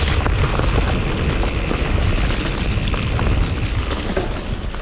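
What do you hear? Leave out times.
Wind buffeting the microphone of a mountain bike descending a dirt trail, over the rumble of the tyres and scattered clicks and knocks from the bike.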